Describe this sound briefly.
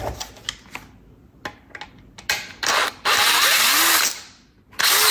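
Cordless Porter-Cable drill/driver backing out the four screws from the bottom plate of a router.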